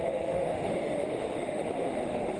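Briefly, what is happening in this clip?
Wind buffeting a camera microphone on a tandem paraglider in flight: a steady, loud low rumble, with a faint whistle that wavers up and down in pitch.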